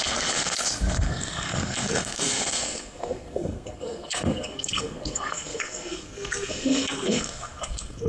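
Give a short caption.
Someone chewing a snack close to the microphone, with scattered small clicks and rustling.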